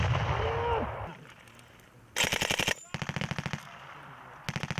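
General-purpose machine gun firing short bursts of automatic fire, three bursts of rapid, evenly spaced shots, the weapon fitted with a blank-firing adaptor. It opens on a loud low rumble that dies away over the first second.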